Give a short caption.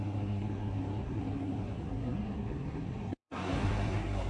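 Heavy truck's diesel engine running steadily at idle.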